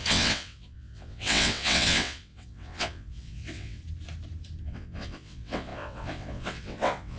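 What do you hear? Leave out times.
Power impact tool hammering in about five short bursts.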